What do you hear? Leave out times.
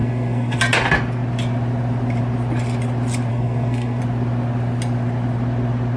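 A steady low hum runs throughout.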